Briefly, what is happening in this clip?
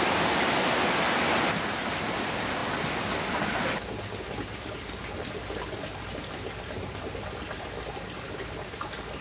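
Heavy tropical rain pouring onto floodwater, a loud, dense, steady hiss.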